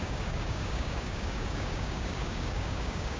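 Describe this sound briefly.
Steady rain, a dense even hiss with no separate drops or thunder standing out.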